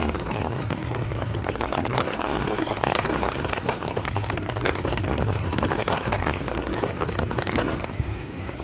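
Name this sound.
rain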